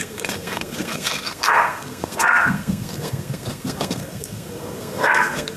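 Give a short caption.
Short, irregular scratching strokes of scissors digging black powder out of a broken Piccolo Pete firework's cardboard tube, about half a dozen scrapes with small ticks between them.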